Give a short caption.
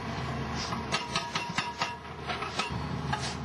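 Hydraulic excavator's diesel engine running steadily under load while its arm breaks up reinforced concrete.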